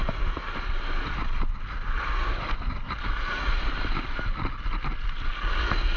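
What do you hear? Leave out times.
Talaria Sting electric dirt bike riding over a rough dirt trail: wind buffeting the microphone.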